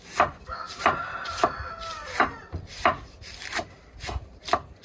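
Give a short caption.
Chef's knife shredding a red cabbage on a wooden cutting board.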